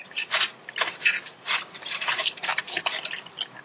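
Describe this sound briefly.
Close-miked chewing of a Taco Bell breakfast crunchwrap: irregular short crunches and mouth clicks, some coming in quick runs.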